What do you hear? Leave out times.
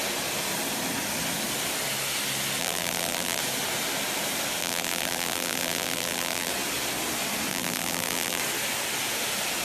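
Rotary hard-surface tile cleaning tool (spinner) running on a tile floor: a loud, steady rushing hiss of spray and vacuum suction, with a low machine hum underneath.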